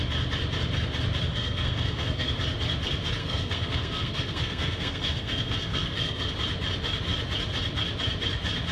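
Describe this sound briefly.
Pickup truck engine cold-started.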